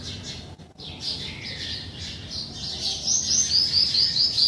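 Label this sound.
bird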